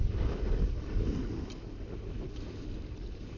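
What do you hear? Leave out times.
Wind buffeting the microphone of a camera carried by a moving skier: a low, uneven rumble that swells and dips throughout.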